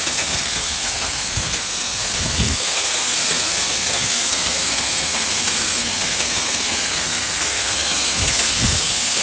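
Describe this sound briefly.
Hail falling heavily and pelting the ground, a dense steady hiss.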